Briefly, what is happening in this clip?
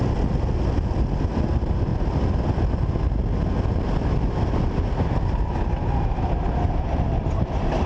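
Kart engine running at speed through a lap, its faint whine rising and falling with the throttle, under a heavy, steady rumble of wind buffeting the helmet-mounted GoPro.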